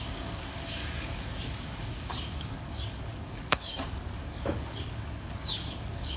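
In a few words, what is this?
sparrow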